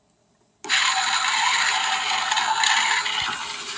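Craig suitcase turntable starting up at 45 RPM, with a steady scraping, grinding noise that starts suddenly about a second in. It doesn't sound too good.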